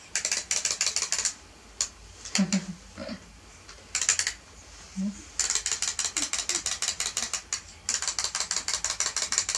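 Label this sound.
wind-up toy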